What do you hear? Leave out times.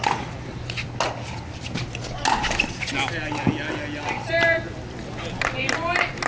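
Pickleball rally: paddles striking the plastic ball in sharp pops at irregular intervals, with brief calls from the players between shots.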